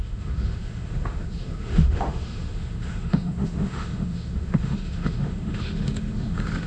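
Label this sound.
vehicle engine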